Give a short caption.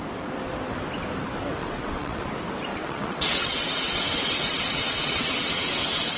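Air hissing out of a 4x4's tyre as it is let down toward 22 PSI for the track.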